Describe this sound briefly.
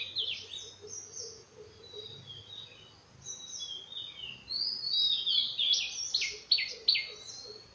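Yellow-billed babblers calling.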